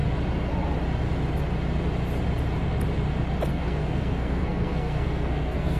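HydraFacial machine's vacuum pump running steadily with a low hum, drawing suction through the lymphatic drainage handpiece.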